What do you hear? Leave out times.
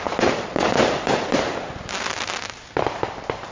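Fireworks going off without a break: many sharp bangs and crackling bursts, overlapping at irregular intervals.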